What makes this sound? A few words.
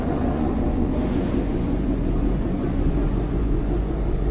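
ship engine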